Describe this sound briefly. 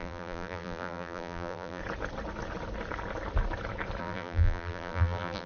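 Potato and soya chunk curry boiling hard in a pot, a steady bubbling.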